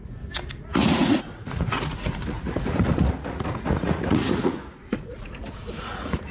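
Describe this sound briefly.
Cardboard cases of duct tape being pulled off a metal shelf and dropped into a wire shopping cart: several heavy thuds with the cart rattling between them.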